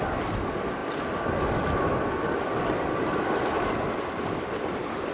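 Airbus A330 jetliner on final approach: a steady jet engine rumble with a faint high whine, and wind noise on the microphone.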